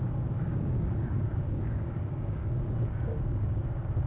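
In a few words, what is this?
wind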